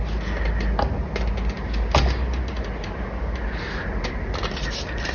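Handling noise from a large wooden picture frame being held and tilted by hand: scattered light clicks and taps over a low rumble.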